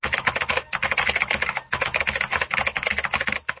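Fast runs of sharp clicks, like keys being typed, in three bursts broken by short pauses about one and two seconds in.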